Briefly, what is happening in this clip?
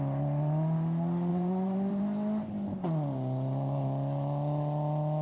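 Rally car engine coming closer and slowing.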